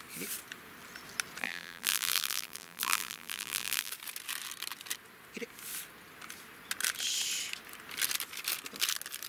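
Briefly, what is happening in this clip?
Irregular crackling and crinkling clicks while spaghetti cooks in a pot on a camp stove, with several louder rustling bursts.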